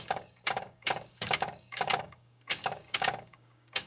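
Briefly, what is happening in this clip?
Solenoid coil in a 1981 Bally Medusa pinball machine firing again and again as its driver-transistor tab is grounded with a jumper wire.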